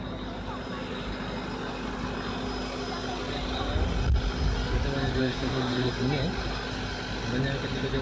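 A steady low mechanical hum, like an idling engine, with people talking in the background, the voices getting clearer in the second half.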